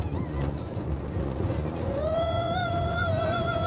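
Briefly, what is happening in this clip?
A Test Track ride vehicle speeding round the outdoor high-speed loop, with a steady rush of wind and rumble on the microphone.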